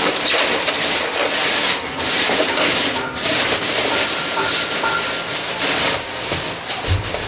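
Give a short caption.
Thin plastic bag rustling and crinkling in irregular bursts as it is handled and its handles are tied.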